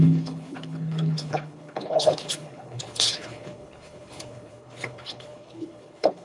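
Cardstock pennants and paper letters handled and set down on a table: scattered light taps and paper rustles, a few slightly louder.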